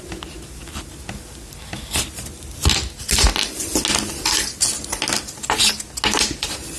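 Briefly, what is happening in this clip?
Small pieces of hard plastic being handled on a cutting mat: scattered light clicks, taps and scrapes as they are picked up and set down, with three sharper clacks standing out.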